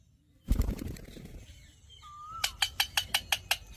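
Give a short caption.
Indian ringneck parakeets calling.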